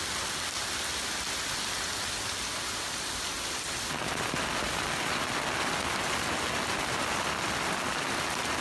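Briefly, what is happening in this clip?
Heavy typhoon rain pouring steadily.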